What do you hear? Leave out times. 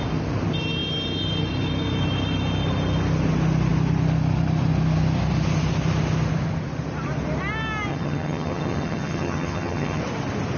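Motor vehicles and motorbikes driving through knee-deep floodwater: water splashing and rushing under an engine running.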